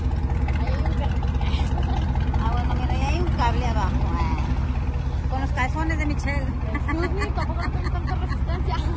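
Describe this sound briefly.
A vehicle engine running steadily at idle, a continuous low drone, with people's voices talking over it on and off.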